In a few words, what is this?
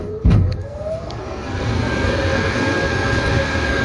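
furnace motor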